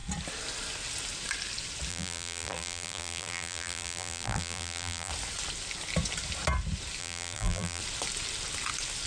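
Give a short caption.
Food frying and sizzling in a pan on a campfire grate.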